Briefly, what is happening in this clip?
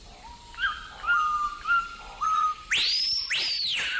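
Whistled bird calls.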